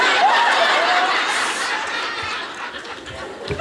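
An audience laughing together, loudest at first and dying down over about three seconds before picking up again near the end.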